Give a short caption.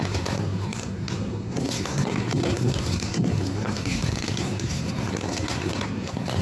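Paper and thin cardboard being handled.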